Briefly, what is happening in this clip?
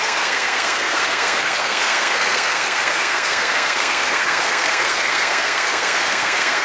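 Congregation of guests applauding steadily after the wedding kiss.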